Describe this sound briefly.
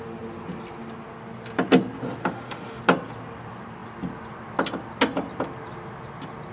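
Screwdriver work on the sheet-metal mounting of a furnace inducer draft motor: scattered sharp metallic clicks, taps and knocks as screws are driven and the motor is handled.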